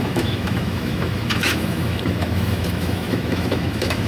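Clicks and knocks of plastic printer parts and connectors being handled during disassembly of a Brother DCP-T700 inkjet printer: a sharp click about one and a half seconds in and another near the end, over a steady low hum.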